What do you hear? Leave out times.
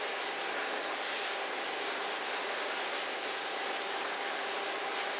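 Belt conveyor running: a loud, steady mechanical noise from the return belt travelling over its idler rollers, with a faint steady hum underneath.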